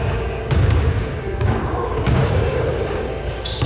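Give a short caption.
Basketball bouncing on a hardwood gym floor, several dribbles at uneven intervals.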